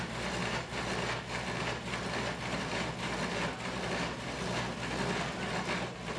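Baudin clog-copying machine running: a steady motor hum under the continuous rasp of its cutters carving the wooden clog blanks.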